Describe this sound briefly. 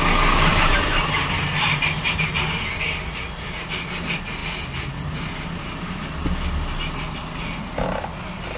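Steady low mechanical hum.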